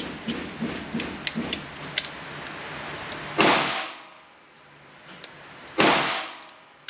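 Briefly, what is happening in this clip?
Gunshots in an indoor shooting range.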